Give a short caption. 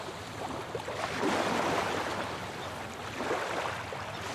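Ocean surf.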